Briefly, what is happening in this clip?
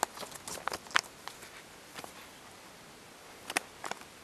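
A pet rat scrabbling right at the microphone, making irregular sharp clicks and light scratches.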